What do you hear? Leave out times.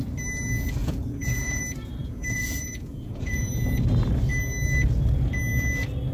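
Car driving, heard from inside the cabin: a steady low engine and road rumble.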